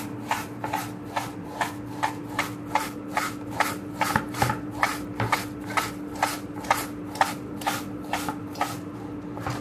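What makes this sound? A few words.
knife scraping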